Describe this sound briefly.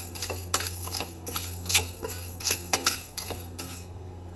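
Flat steel spatula scraping and clinking against a metal kadhai as fenugreek seeds are stirred and dry-roasted in it, in quick irregular strokes.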